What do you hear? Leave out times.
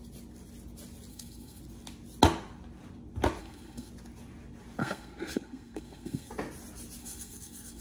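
Low, steady room hum.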